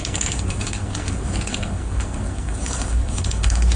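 A run of light, irregular clicks and taps close to the microphone, like handling noise.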